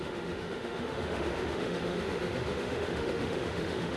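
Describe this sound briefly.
R211 subway car running at speed through the tunnel, heard from inside the car: a steady, loud rumble of wheels on rails and traction motors.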